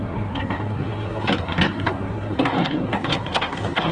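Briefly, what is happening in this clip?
JCB 3DX backhoe loader's diesel engine running steadily under load while the backhoe bucket digs into soil, with sharp knocks and scrapes of the bucket against earth and stones at irregular moments.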